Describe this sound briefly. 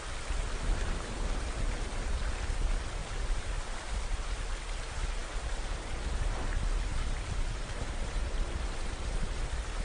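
A waterfall's falling water rushing into a pool: a steady, unbroken noise.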